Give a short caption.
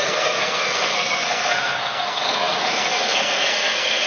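8x8 scale RC trial truck running steadily with an engine-like sound as it crawls over rocks.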